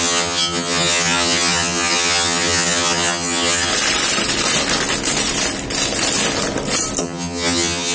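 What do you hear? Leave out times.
Plastic Maggi noodle packets crinkling and dry instant noodles crunching and rattling as they are broken up and dropped into an aluminium pot of water.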